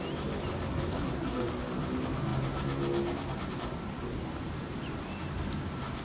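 Flat paintbrush rubbing and dabbing water-soluble paint onto fabric: a faint scratchy brushing of quick short strokes, pausing about three and a half seconds in and starting again briefly near the end.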